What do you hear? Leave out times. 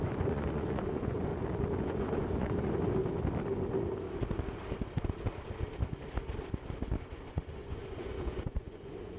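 Turbocharged engine of a drag-racing S10 pickup heard from inside the cab under hard acceleration.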